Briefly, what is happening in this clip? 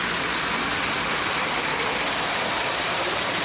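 Small narrow-gauge diesel locomotive passing with a passenger trolley: a steady engine and running noise.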